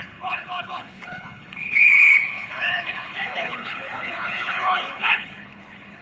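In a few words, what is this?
football crowd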